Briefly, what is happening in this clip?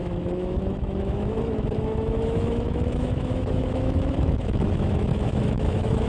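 Turbocharged Ford Fiesta rally car engine at full throttle, its pitch climbing and dropping repeatedly as it shifts gears and lifts for corners. It is heard from an onboard camera, with a few abrupt cuts between shots.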